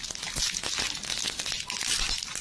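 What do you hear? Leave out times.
Plastic lollipop wrapper being crinkled and torn open by hand.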